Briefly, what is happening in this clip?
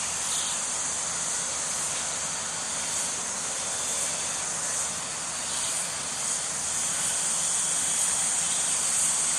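A steady, high-pitched chorus of insects that goes on without a break.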